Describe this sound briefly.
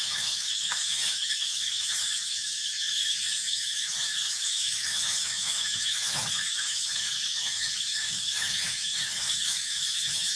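A steady, high-pitched insect drone with a few faint clicks or rustles.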